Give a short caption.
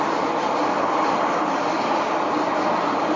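MTR Kwun Tong line M-Train (cars A205/A208) heard from the driving cab while running on the line, with steady running noise.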